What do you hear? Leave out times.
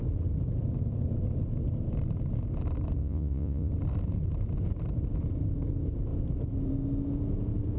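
In-cabin sound of a BMW E36 320i's 2.0-litre straight-six being driven hard on a track, its engine note rising and falling through the revs over a heavy low rumble.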